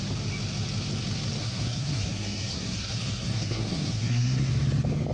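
A vehicle engine runs with a steady low hum. About three and a half seconds in it rises in pitch and grows louder, over a steady hiss.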